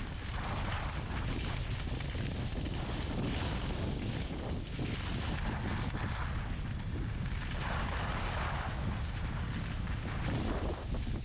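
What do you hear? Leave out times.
Wind buffeting the microphone of a skier's camera as a steady low rumble.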